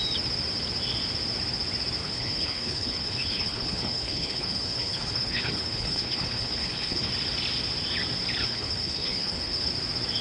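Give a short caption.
A steady high-pitched drone of insects, cicadas or crickets.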